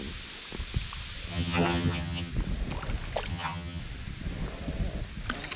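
Lake water sloshing and splashing right at the microphone as a landing net is held in the surface, with a run of irregular small splashes, loudest about one and a half seconds in.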